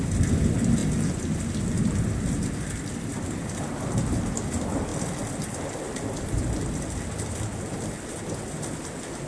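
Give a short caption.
Steady heavy rain hissing and pattering, with rolling thunder rumbling underneath.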